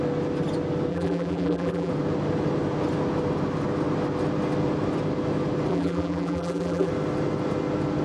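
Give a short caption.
Single-deck diesel bus under way, heard from inside the saloon: the engine and drivetrain run steadily with a constant whine over road noise and body rattle.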